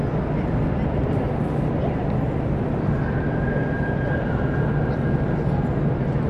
neoscenes: Grand Central Great Hall